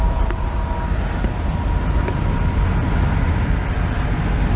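Cabin noise of a UAZ-2206 'Bukhanka' van at motorway speed: a steady engine and road drone, heaviest in the low end.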